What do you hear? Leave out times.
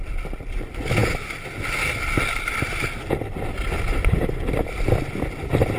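Skis sliding and scraping over snow on a downhill run.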